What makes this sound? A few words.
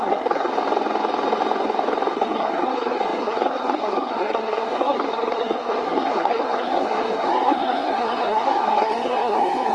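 siren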